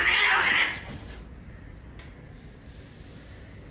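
Domestic cat hissing: one loud, harsh hiss in the first second that cuts off a growl, a defensive threat at another cat.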